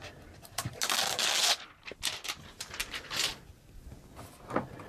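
Protective plastic film being peeled off the wing panels of a Netgear Nighthawk AX8 router: a loud tearing rustle about a second in, followed by a string of short crackles and clicks.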